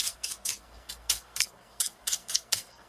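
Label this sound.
brush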